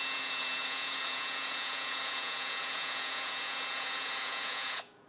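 Makita LXT cordless drill running at steady speed with its bit through a steel drill guide, boring a hole in a thin acrylic sheet: an even, high motor whine that cuts off sharply about four and a half seconds in as the hole is finished.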